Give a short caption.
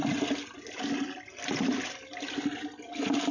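A traditional rope-pulled wooden churning staff spinning back and forth in a pot of milk.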